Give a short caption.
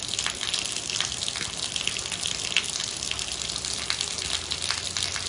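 Heavy rain falling onto puddled asphalt: a steady, dense patter of drops splashing into standing water.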